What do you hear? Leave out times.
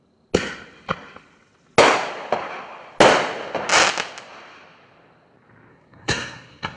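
Double-break peanut shell aerial fireworks going off one shell after another.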